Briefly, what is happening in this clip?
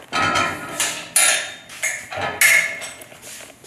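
Heavy steel clanks and knocks as the offset smoker's hinged folding smokestack is handled.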